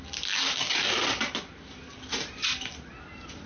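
Plastic bubble wrap crinkling and tearing as it is pulled and cut away from a cardboard box. It comes in several short bursts, the loudest about half a second in.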